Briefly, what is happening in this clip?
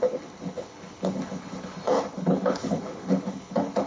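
Small plastic clicks and taps of a barcode scanner's cable plug being pushed and fumbled into the COM port on the side of a Casio SE-S400 cash register.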